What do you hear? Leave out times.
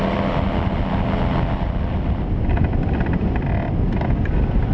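Briggs & Stratton Vanguard engine and propeller of a Bautek Skycruiser microlight trike running steadily.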